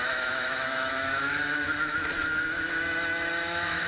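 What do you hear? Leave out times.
Racing kart engine heard from on board the kart.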